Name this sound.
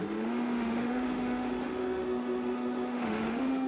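blender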